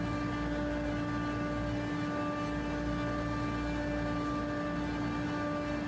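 A running Trane air-cooled screw chiller: a steady mechanical hum with one strong, even tone and a low rumble underneath.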